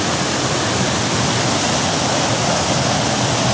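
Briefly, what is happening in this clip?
Rushing water, a steady, even noise.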